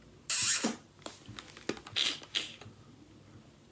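Handling noises close to the microphone: a loud burst of rustling about half a second in, ending in a sharp click, a few lighter clicks, then two more rustles a little after two seconds.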